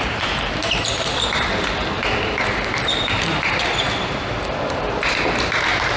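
Table tennis ball bouncing, sharp irregular ticks of the plastic ball on the table and racket as the players ready to serve, over low arena background noise; a broad crowd hiss swells in about five seconds in.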